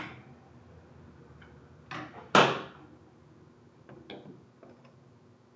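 A few separate knocks and clunks, the loudest about two and a half seconds in, with lighter ones a little after four seconds.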